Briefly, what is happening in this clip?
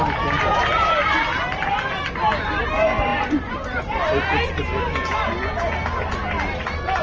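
Many overlapping voices of players and spectators calling out and chattering at a softball field, with a low steady hum underneath.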